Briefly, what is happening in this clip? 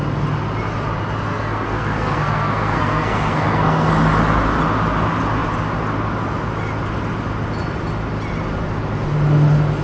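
Diesel engines of heavy construction machinery running steadily with a low hum.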